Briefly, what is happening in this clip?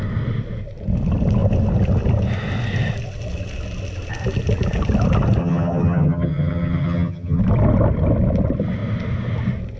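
Scuba diver breathing through a regulator, heard through a camera's underwater housing.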